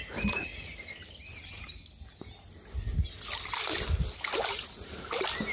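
Landing net plunged and swished back and forth in pond water, sloshing and splashing in a run of about five quick swishes in the second half, as eel slime is rinsed out of the mesh.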